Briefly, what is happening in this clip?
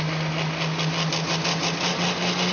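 John Deere Pro Stock pulling tractor's turbocharged diesel engine at full power dragging the weight sled.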